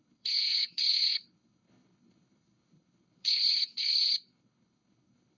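Old BEL radar/laser detector sounding its alert, which signals that it is picking up a TSS signal: two pairs of loud, short, high-pitched beeps, the second pair about three seconds after the first.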